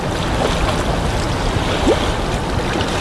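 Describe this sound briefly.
Steady rushing background noise from an open microphone, with a few faint scattered clicks while code is typed on a keyboard.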